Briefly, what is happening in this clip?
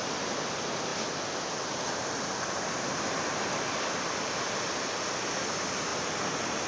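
Ocean surf breaking along a flat sandy beach: a steady, even rushing wash of waves with no wind.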